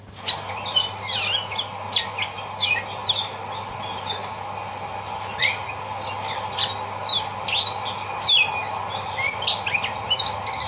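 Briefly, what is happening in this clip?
Lemon-bellied white-eye (kecial kuning) giving its 'ciak ciak' call.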